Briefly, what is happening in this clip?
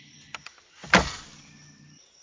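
Scattered knocks and clunks of camping gear being handled and set down on a wooden board.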